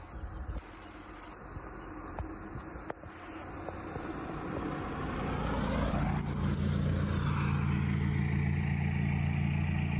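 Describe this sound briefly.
Crickets chirping steadily while a straight-piped VW Golf 4 1.9 TDI four-cylinder turbodiesel drives on the lane.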